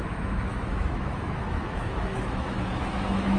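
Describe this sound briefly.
Street traffic noise with a steady low rumble.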